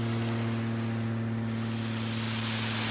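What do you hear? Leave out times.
Steady low drone of an airplane passing overhead, several even tones held together and slowly fading.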